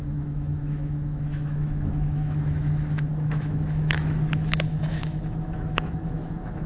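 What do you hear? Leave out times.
Bombardier Flexity Outlook tram standing at a stop, its onboard equipment humming steadily with a low held tone over a rumble.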